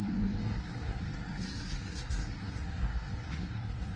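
Steady low outdoor rumble, with a few faint rustles and ticks around the middle.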